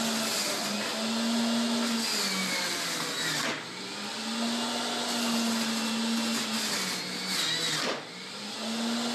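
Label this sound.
juicer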